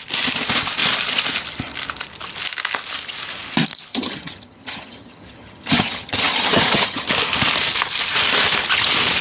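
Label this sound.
bubble wrap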